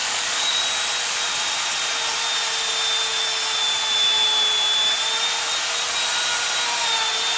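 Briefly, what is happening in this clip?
Electric plunge router running at full speed with a high whine as its bit cuts along a wooden beam.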